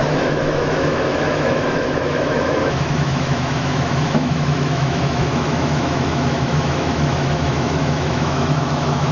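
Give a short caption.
Busy kitchen with a steady loud hum from the burners under a large steaming pot, while hot soup and sauce are ladled and poured into stainless steel bowls.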